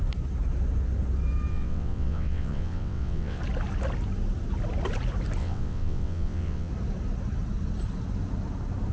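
A steady low rumble with a few faint sloshes of feet wading through shin-deep floodwater, about three and a half and four and a half seconds in.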